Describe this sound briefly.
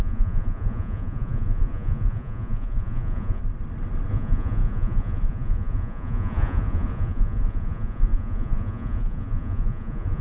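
A car driving, its engine and tyre noise a steady low rumble.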